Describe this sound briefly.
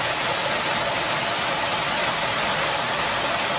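6FT-PH corn peeling and grinding machine running steadily: a dense, even mechanical noise, with ground corn grits pouring from its outlet into a plastic basin.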